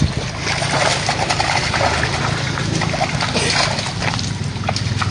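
Fish thrashing and splashing in shallow water as they are crowded in a drag net hauled up to the bank. The splashing starts about a third of half a second in and keeps going in quick irregular bursts, over a small engine running steadily underneath.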